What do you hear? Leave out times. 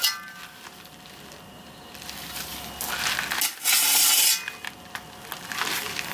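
Steel spade blade striking down on a small dead LiPo battery lying on a concrete paver.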